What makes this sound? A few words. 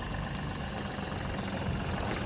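car engine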